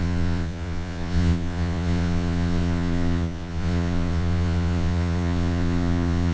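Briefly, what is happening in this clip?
Forklift engine running steadily as it carries a car clamped on its forks.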